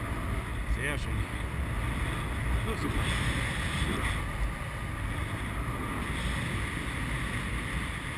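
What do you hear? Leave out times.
Wind rushing over the microphone of a camera on a tandem paraglider in flight, a steady low rumbling noise that swells and eases slowly.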